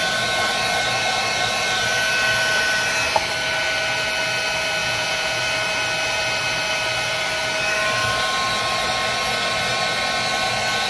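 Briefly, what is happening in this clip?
Heat gun blowing steadily, a continuous rush of air with a motor whine that changes pitch a couple of times, used to melt and smooth the inside walls of a paraffin wax lantern.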